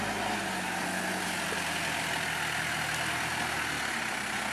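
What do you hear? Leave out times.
A road vehicle's engine runs steadily.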